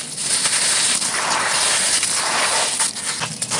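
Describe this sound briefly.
Hands crushing and raking soft black sandy blocks into loose grit.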